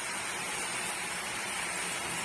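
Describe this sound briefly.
Drops of gram-flour (besan) boondi batter sizzling steadily in hot deep-frying oil.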